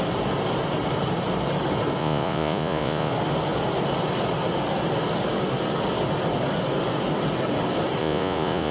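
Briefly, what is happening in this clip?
Ocean surf: a dense, steady rush of breaking waves with no single wave standing out.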